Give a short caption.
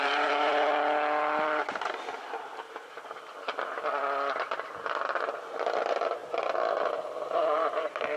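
Subaru Impreza WRC rally car's turbocharged flat-four engine accelerating hard, its pitch climbing through two quick upshifts.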